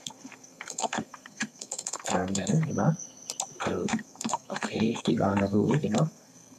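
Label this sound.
computer keyboard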